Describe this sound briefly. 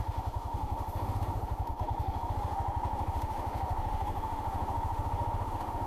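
Motorcycle engine running steadily under way, a continuous low rumble of even firing pulses.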